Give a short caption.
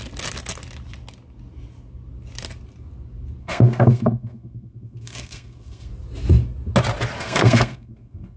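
Clear plastic wrapping crinkling and rustling in irregular bursts as a boxed model airliner is handled and pulled from its plastic box tray.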